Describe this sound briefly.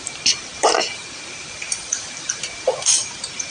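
Plastic Lego bricks being handled and pressed together: irregular sharp clicks, with a few short bursts of rattling as pieces are picked through.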